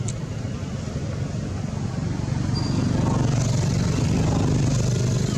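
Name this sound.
vehicle engine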